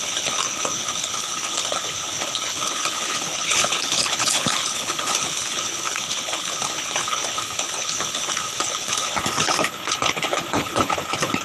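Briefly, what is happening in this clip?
Light rain dripping and ticking irregularly on a tent, over a steady high-pitched hum.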